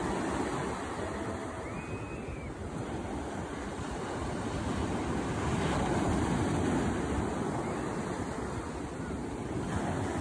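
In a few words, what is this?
ocean waves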